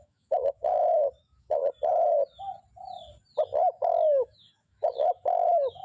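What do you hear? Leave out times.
Spotted dove cooing over and over.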